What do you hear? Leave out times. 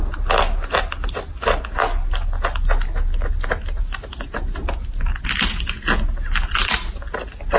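A young macaque biting and chewing dried red jujubes close up: steady crackling, crunchy chewing with several louder bursts of bites.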